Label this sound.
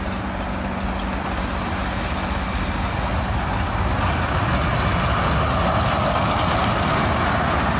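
steam train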